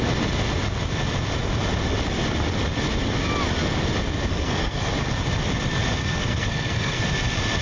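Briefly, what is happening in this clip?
Zipline trolley rolling fast along the steel cable, with wind rushing hard on the microphone and a faint steady high whine from the pulleys.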